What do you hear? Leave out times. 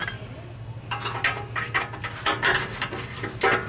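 Socket ratchet and box-end wrench clinking and clicking against a rusty exhaust flange bolt as they are fitted onto it, in separate groups of short metal clicks and knocks, over a steady low hum.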